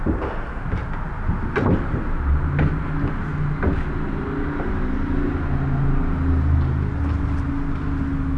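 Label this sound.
footsteps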